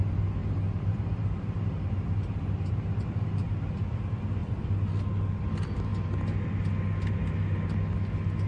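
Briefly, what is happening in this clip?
Tractor's diesel engine running steadily under load while pulling a disc plow through the ground.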